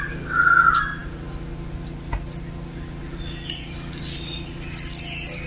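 Half a lemon squeezed by hand over a steel pot of fresh mint and coriander: a faint wet squish of juice in the first second, then near quiet, then a few light clinks against the steel pot near the end.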